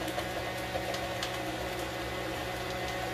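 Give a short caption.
Hamilton Beach Personal Creations blender running, crushing ice cubes and frozen strawberries with banana and milk into a smoothie.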